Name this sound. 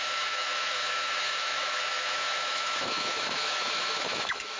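air blower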